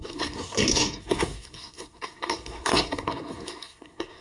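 Fingers picking and scratching at the flap of a cardboard mailer box, making irregular short scrapes and taps, the loudest about a second in and about three seconds in.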